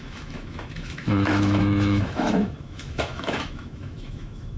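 Plastic tackle packaging rustling and crinkling as items are pulled from a cardboard box. A steady low hum lasts about a second, starting just over a second in, and is the loudest sound.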